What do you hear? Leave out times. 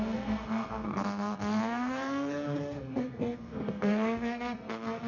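Car engine revving hard while drifting.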